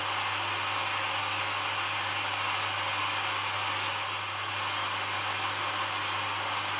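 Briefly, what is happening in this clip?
Zanussi ZJ1217 washing machine's Jet System pump recirculating the wash water and spraying it over the laundry, which the owner takes to be mixing in the detergent.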